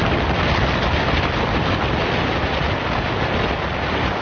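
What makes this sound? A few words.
wind noise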